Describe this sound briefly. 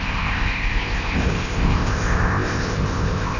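Motor vehicle running, a steady engine hum and road noise with no breaks.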